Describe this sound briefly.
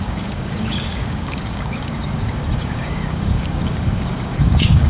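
Waterbirds calling on a pond.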